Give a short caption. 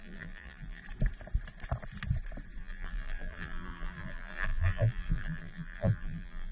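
Underwater sound of a spearfishing dive.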